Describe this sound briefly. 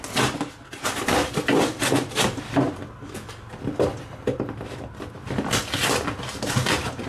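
Knife cutting and scraping through the tape and cardboard of a shipping box, a run of irregular scrapes, crackles and clicks.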